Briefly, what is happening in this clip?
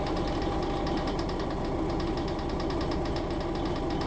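Diesel engine of a Hastings DEMU motor coach, an English Electric 4SRKT, running steadily with its rhythmic beat and a steady whine as the train travels along, heard from inside the driving cab, mixed with wheel and rail noise.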